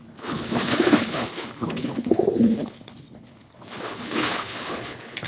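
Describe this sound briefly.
Domestic pigeons cooing in low, wavering calls several times over a scratchy rustle as the flock pecks at cracked maize on a concrete floor.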